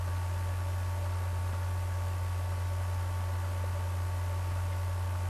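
Steady low electrical hum, with a fainter steady high tone above it; no pencil-on-paper sound stands out.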